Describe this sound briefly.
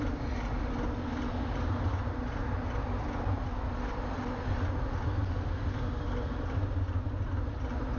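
WALLKE X3 Pro electric bike riding along a paved path: a steady low rumble of wind on the microphone and tyres rolling on pavement, with a steady electric hub-motor hum.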